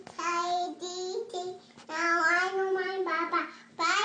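A toddler girl singing wordless held notes in short phrases, the longest starting about two seconds in.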